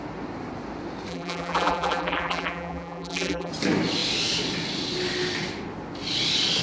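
Small remote-controlled robot on a plastic tabletop field: a rattle of plastic clicks, then two sharp knocks about three and three and a half seconds in, followed by its small motors whirring in two spells.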